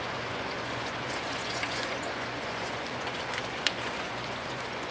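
Water trickling and splashing from a plastic gold pan into a bucket of water as the pan of concentrates is rinsed and tilted, over a steady low hum from the water pump's engine. A single sharp click about four seconds in.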